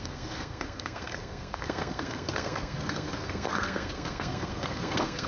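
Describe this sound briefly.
Antique wicker wheelchair being wheeled across a hard floor, with footsteps.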